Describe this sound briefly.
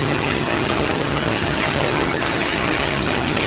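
Railroad freight cars rolling slowly over rough jointed branch-line track: a steady rumble of wheels on rail with faint clicking.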